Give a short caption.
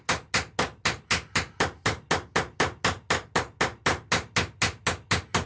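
Ball-peen hammer peening over copper rivets in a wooden dory's planking.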